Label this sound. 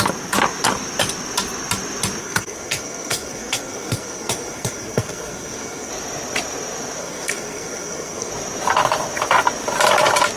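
knocking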